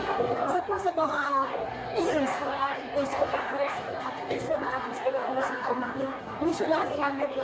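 Speech and the chatter of many voices in a large hall.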